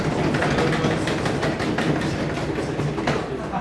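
A class of students drumming their hands on their tables in a drum roll: a dense, steady patter of rapid taps.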